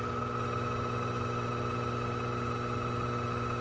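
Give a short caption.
Sherline CNC chucker lathe running.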